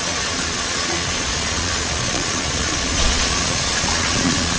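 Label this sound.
pressure cooker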